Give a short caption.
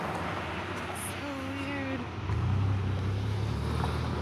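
Cars passing one after another on a city street, each swelling and fading in a steady traffic hiss.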